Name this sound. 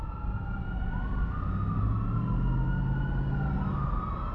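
siren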